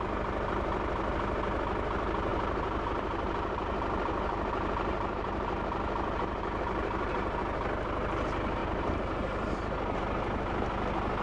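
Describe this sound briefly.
Nissan Diesel heavy truck tractor's diesel engine idling steadily.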